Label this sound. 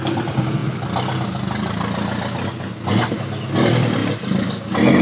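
truck engine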